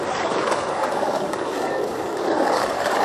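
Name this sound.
skateboard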